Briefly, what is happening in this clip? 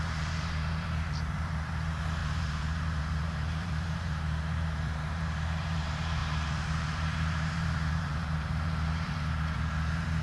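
A John Deere 3050 tractor driving a trailed forage harvester, with a Ford 6640 tractor running alongside, makes a steady low drone of engines and machinery at work in grass silage.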